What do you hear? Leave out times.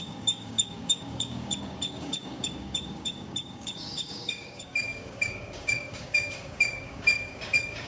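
Metal lathe turning a large crankshaft. First a dense, steady machining noise.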